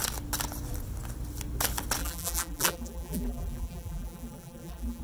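A deck of tarot cards being handled and shuffled: a quick run of short card snaps and rustles over the first three seconds, then only quiet room tone with a faint steady hum.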